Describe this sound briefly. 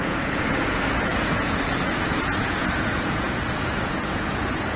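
Steady road and engine noise of a moving road vehicle, heard from inside it.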